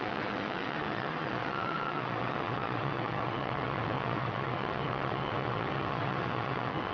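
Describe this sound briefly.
Supercharged 408 stroker V8 in a 1993 Mustang making a dyno pull on the rollers.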